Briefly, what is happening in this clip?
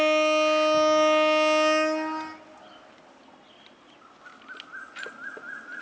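Indian Railways EMU local train's horn.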